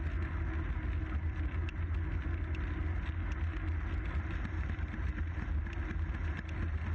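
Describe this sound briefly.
Steady wind buffeting and road rumble picked up by a bicycle's seat-post-mounted action camera while riding, mostly a heavy low rumble with a hiss of tyre and air noise over it.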